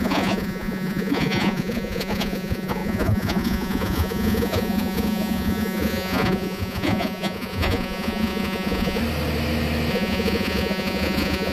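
Engine idling steadily, with a few short knocks and clatters over it.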